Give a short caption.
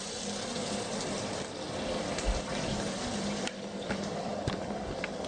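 Shower running: a steady hiss of water spray that comes on abruptly, with a low steady hum underneath and a few sharp clicks.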